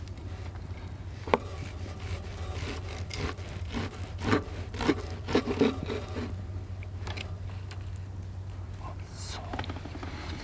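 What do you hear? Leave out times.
Knife slicing through a thick seared steak, the blade scraping and knocking on a wooden cutting board in bunches of short strokes, over a steady low hum.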